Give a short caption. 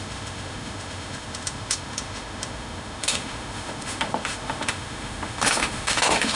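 Scattered small clicks and knocks of a metal wrench on the propeller nut and of a plastic propeller being worked off an electric trolling motor's shaft.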